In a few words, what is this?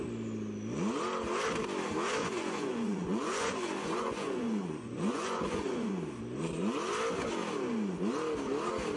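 car exhaust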